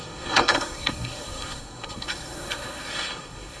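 Rear liftgate of a 2005 Dodge Magnum being unlatched and opened: a few sharp clicks and a clunk within the first second or so, the loudest a little over half a second in, then quiet.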